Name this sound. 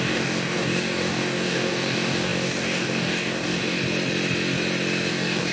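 sawmill engine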